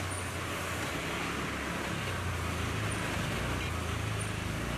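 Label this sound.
traffic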